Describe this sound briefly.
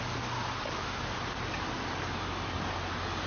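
Caterpillar 988F wheel loader's V8 diesel engine idling with a steady low hum, heard up close.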